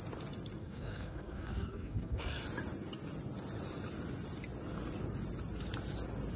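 Steady, high-pitched drone of insects, unbroken throughout.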